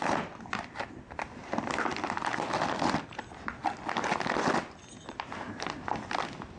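Siberian husky tearing and crumpling Christmas wrapping paper with its teeth, in irregular bursts of crinkling and ripping that grow quieter near the end.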